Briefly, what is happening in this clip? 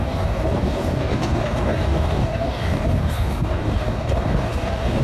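Double-stack container freight cars rolling past at close range, their wheels clacking over the rail joints, with a steady whining tone over the rumble.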